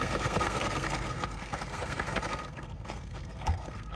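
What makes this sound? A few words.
plastic bag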